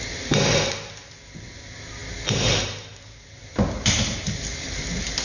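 Hammer blows on a rust-seized rear brake drum of a Honda Accord: three sharp strikes about a second and a half apart, the first the loudest, then a few lighter knocks near the end. The drum does not break loose.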